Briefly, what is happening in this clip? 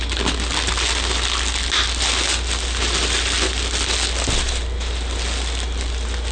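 Clear plastic poly bag with a zip-up hoodie inside being handled and opened, in irregular rustles and small clicks.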